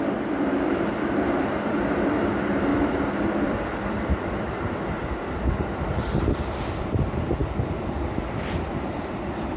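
Steady high-pitched trilling of night insects, with a few soft knocks near the middle from the phone being handled.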